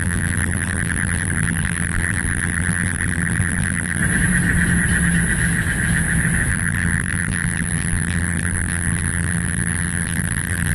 大安森林公園, Taipei City, Taiwan - Frogs chirping
in the Park, Bird calls, Frogs chirping
Zoom H2n MS+XY